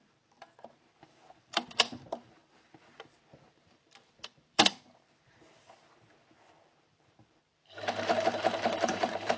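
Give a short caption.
Sewing machine stitching in four runs, each starting and stopping abruptly.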